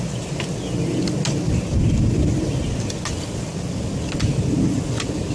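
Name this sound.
knife whittling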